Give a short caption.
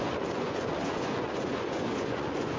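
Firework display going off in a dense, unbroken run of bangs and crackles from bursting shells and rising comets.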